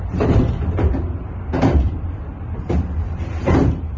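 Four clunks and knocks as a heavy object is shifted inside the back of a van's cargo area, the loudest near the end, over a steady low hum.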